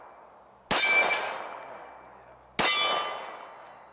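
Two .45 ACP pistol shots from a Colt 1911 Government Model, about two seconds apart. Each is answered by the ring of a struck steel target that fades over a second or more.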